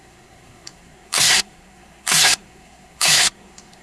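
A drum-machine clap sample played three times, about a second apart, each a short sharp hit, the last one quieter. It runs through a software compressor with a hard knee and its threshold pulled down, so the compression is pretty intense and apparent.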